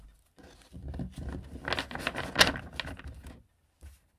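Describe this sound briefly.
Tarot deck being riffle-shuffled by hand.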